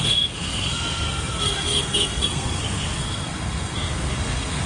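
Road traffic running steadily, with a vehicle horn beeping several times in quick succession about one and a half seconds in.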